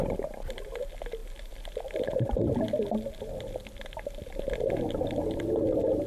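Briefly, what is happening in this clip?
Muffled underwater noise heard through a submerged camera: water gurgling and sloshing in swells, with several sharp knocks along the way.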